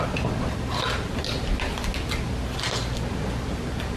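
Small cardboard product boxes and a cosmetic compact being handled: a few scattered light clicks and taps as the highlighter goes back into its box and the next item is picked open.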